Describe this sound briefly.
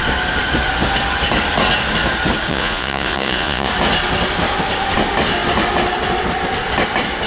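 JR East E231-series electric train with a Mitsubishi IGBT-VVVF inverter pulling away from a station.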